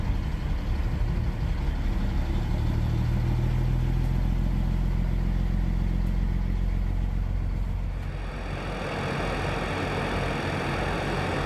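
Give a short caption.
Diesel engine of a Kenworth W900 semi truck running steadily, a deep drone heard from the truck.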